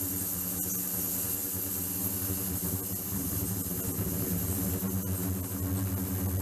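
Ultrasonic cleaning tank running: a steady, even hum with a thin, high whine above it, while the water in the tank is agitated.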